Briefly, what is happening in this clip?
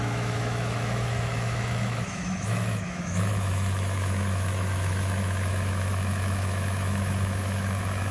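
Claas self-propelled forage harvester chopping grass silage, with a tractor and trailer running alongside: a loud, steady heavy-engine drone with a higher whine that drifts slowly up and down in pitch.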